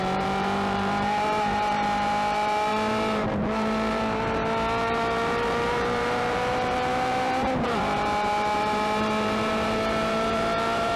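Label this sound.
car engine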